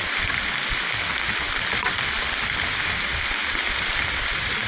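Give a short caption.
Steady rain falling: an even hiss with scattered raindrop ticks, a few of them sharper and louder than the rest.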